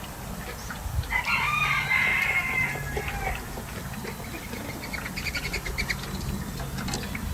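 A rooster crowing once, a single call of about two seconds starting about a second in. Afterwards only a few faint short clicks and chirps from the foraging flock.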